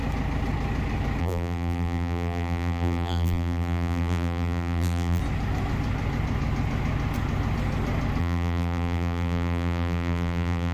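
A steady low hum and hiss of running machinery that does not change, with a few faint clicks.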